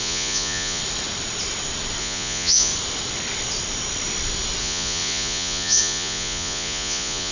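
Outdoor ambience of a steady, high insect drone, with two short high chirps about three seconds apart.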